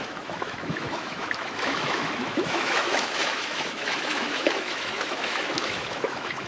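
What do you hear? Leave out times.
Bow wave of the sail training ship Malcolm Miller, under sail in a light wind, heard from the lee quarter: water washing along the hull in uneven surges.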